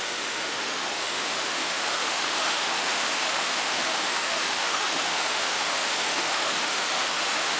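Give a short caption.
A shallow, rocky mountain creek rushing over stones and small cascades.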